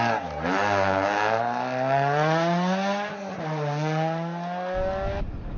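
Rally car engine running at high revs, its pitch dipping briefly just after the start and again a little past three seconds, climbing in between. About five seconds in the engine note breaks off and a rough, low rumbling noise takes over.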